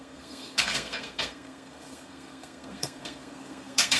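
A few sharp knocks and clatters of kitchen utensils against cookware: a pair about a second in, one near the middle, and the loudest pair near the end, over a steady low hum.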